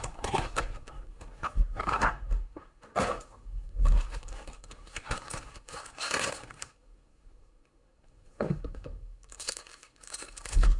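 Trading card box and pack wrappers being torn open and crinkled by hand, in a string of short rips and rustles with a pause of about two seconds midway, and a few soft knocks of handling.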